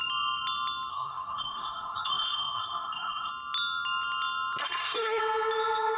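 Small metal temple wind bells, swung by their heart-shaped sails, ringing with light, irregular strikes whose tones overlap and ring on. About four and a half seconds in, a brief dense rush of sound gives way to steady held tones.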